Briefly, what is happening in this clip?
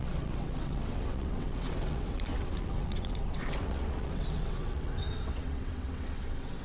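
A large engine running at a steady pace, a constant low humming drone.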